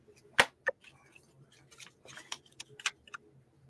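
Crafting supplies being handled on a table: a sharp click about half a second in, a second lighter click just after, then scattered faint taps and paper rustles.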